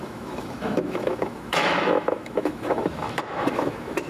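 A plastic pry tool working a painted plastic trim cover free from its clips. There are small knocks, a scraping rush about two seconds in, then sharp plastic clicks as the clips let go.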